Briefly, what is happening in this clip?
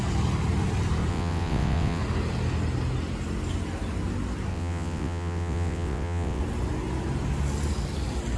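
Road traffic passing along a street.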